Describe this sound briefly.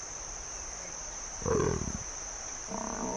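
Dinosaur roar calls.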